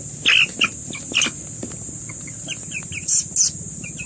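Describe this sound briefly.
Indian ringneck parakeet chick calling in short runs of quick, high chirps, three or four notes at a time.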